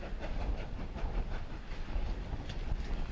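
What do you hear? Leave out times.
GWR Hall class 4-6-0 steam locomotive 6989 Wightwick Hall passing under steam with a passenger train. Its exhaust beats come in a quick, regular rhythm over a deep rumble and the hiss of escaping steam, with the clatter of the carriages on the rails.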